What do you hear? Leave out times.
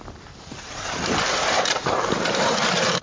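A hand-cranked ice auger grinds and scrapes as it drills through snow and thin ice of frozen slush. The scraping comes in several spells with short pauses between them.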